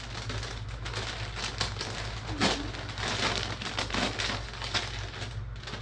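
A plastic mailer bag and its paper wrapping crinkling and rustling in a dense, continuous run of crackles as the bag is opened and a garment is pulled out.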